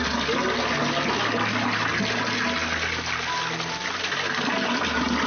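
Steady, continuous rushing water noise, with low sustained notes shifting about once a second underneath.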